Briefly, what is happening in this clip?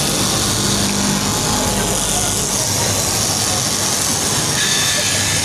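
Electric straight-knife cloth cutting machine running as its vertical reciprocating blade cuts through a stack of fabric plies: a steady buzzing motor hum.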